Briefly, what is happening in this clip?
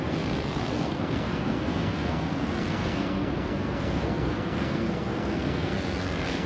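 A pack of motocross bikes racing on an indoor dirt track, their engines revving and merging into one loud, steady din that echoes around the enclosed arena.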